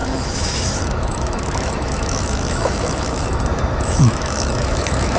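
Spinning reel cranked steadily while a hooked fish pulls on a bent rod, its gears running over a steady rush of background noise. A brief low falling sound comes about three and a half seconds in.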